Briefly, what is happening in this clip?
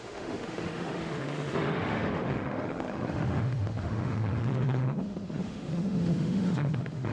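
Wind buffeting a handheld camera's microphone as a skier glides downhill, mixed with the hiss of skis sliding on snow.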